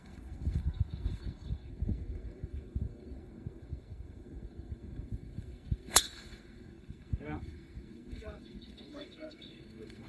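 Golf driver striking a teed ball: one sharp crack about six seconds in, over a low rumble.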